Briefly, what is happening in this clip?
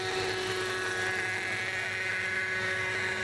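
Large radio-controlled hybrid helicopter in flight, its O.S. 50 Hyper two-stroke glow engine giving a steady high buzz along with the rotor whir. The pitch swells and dips several times as the helicopter moves about.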